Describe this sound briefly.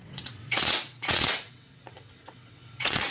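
Crankcase bolts on a Yamaha Vixion engine being run in with a tool.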